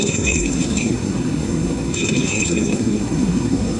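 Solution being swirled in a glass Erlenmeyer flask, heard as two faint short patches of high sloshing over a steady low room hum.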